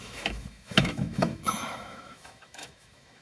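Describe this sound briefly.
Handling noise from a metal brake line and its adapter fitting.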